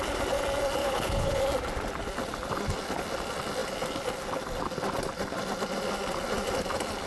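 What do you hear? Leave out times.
Electric dirt bike's motor whining steadily on the trail, its pitch wavering up and down with speed, over a low rumble with a few short knocks.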